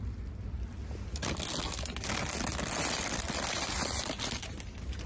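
Crinkling and rustling close to the microphone, full of small crackles, starting about one and a half seconds in and lasting about three seconds.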